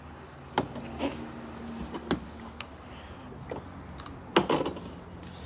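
Small metal tin's lid clicking and knocking as it is twisted and pried at, a hard-to-open lid. There is a string of sharp knocks, the loudest about four and a half seconds in.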